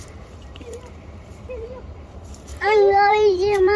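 A young child's voice singing a long held, wavering note without words, starting about three seconds in after near-quiet outdoor background.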